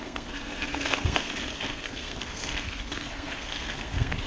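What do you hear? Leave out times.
Mountain bike riding on a dirt singletrack trail: tyres rolling over the ground and the bike rattling, with a few sharp knocks over bumps and wind on the microphone.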